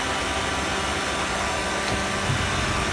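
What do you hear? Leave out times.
Roomba robot vacuum running, heard from a phone riding on top of it: a steady whirring hum of its motor and brushes with several steady tones.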